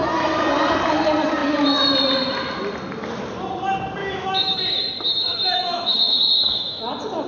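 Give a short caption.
Voices and shouting echoing in a sports hall during a roller derby bout, with several high, steady referee whistle blasts.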